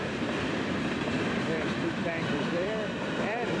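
Empty freight cars, open-top hoppers and then tank cars, rolling past close by: a loud, steady rumble and rattle of steel wheels on rail.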